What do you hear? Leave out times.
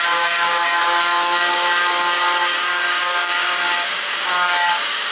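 Small handheld disc sander running over lead body filler on a door bottom.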